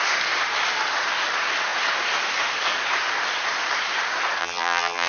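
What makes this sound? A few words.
applause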